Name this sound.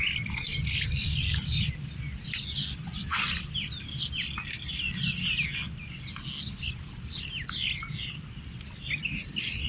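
birds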